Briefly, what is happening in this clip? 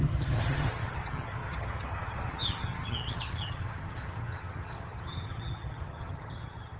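Several songbirds singing, with short high chirps and trills scattered throughout.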